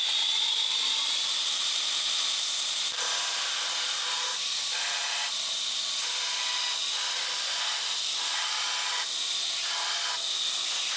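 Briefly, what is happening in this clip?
Belt grinder running with a steel plane iron being ground flat against the abrasive belt: a steady rasping hiss.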